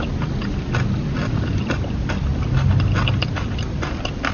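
Close-miked chewing of a mouthful of fried fast food, with many small wet mouth clicks.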